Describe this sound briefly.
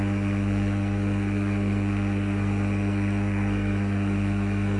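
Hot air rework gun blowing steadily onto an ECM circuit board, its blower giving a constant hum with a hiss of air, while a replacement MOSFET is soldered into place.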